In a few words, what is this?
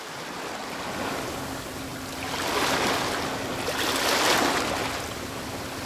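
water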